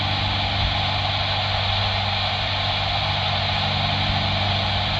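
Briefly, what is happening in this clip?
Steady low hum with an even hiss that does not change, heard in the car with no transmission coming through the CB receiver.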